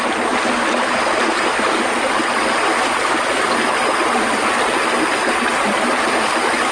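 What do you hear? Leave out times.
Steady rushing of running water.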